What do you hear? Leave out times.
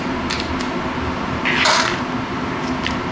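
Small clicks and light clinks of tiny drone parts and hand tools being picked up and set down on a workbench.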